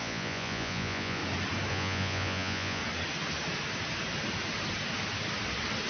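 Steady, even hiss of outdoor background noise with no distinct events, and a faint low hum for a second or so in the middle.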